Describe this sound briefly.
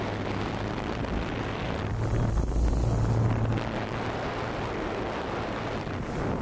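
Quadcopter's electric motors and propellers humming steadily, heard from the camera on board, with wind noise on the microphone.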